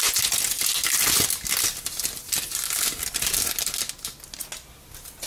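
Foil wrapper of a hockey card pack crinkling and tearing as it is opened, loudest in the first second and a half. Then quieter rustling and light clicks of the cards being slid out and handled.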